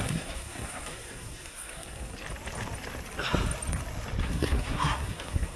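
Mountain bike ridden fast down a rough trail: wind buffeting the microphone, with irregular knocks and rattles from the bike over the ground.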